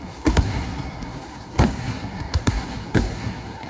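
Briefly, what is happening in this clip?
Aerial fireworks shells bursting in a rapid, irregular series of sharp bangs, about a dozen, some in quick pairs.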